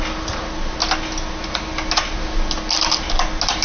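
Typing on a computer keyboard: a few scattered key clicks, then a quicker run of keystrokes in the last second.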